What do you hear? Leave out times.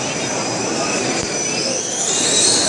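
Small electric motor of a solar-powered remote-control race car whining as it runs past.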